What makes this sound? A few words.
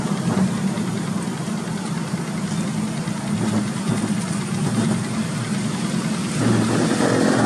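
vehicle engine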